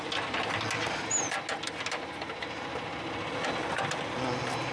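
A truck engine idling steadily, with a scattering of sharp knocks and clanks over it, and a brief high squeak about a second in.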